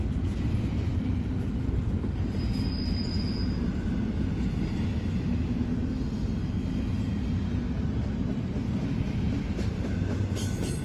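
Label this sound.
freight train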